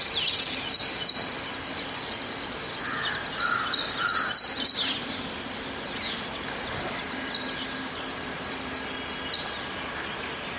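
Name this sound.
bird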